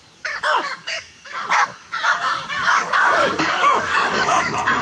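A troop of baboons calling, with many short, arching barks overlapping. A few calls come in the first two seconds, then they thicken into a dense, continuous chorus.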